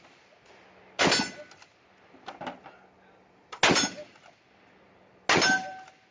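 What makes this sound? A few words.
rifle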